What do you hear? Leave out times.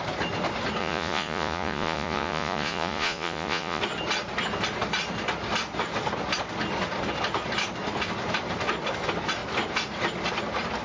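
Small two-foot-gauge Fowler tank steam locomotive running under load on the climb, heard from its cab: a steady, loud clatter and rattle of wheels on the narrow-gauge track, full of quick sharp clicks.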